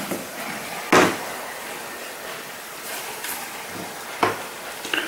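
Handling noise from a Sony a6300 camera and its shoulder strap being turned and moved on a desk: a few sharp knocks and clicks, the loudest about a second in, with lighter taps near the end.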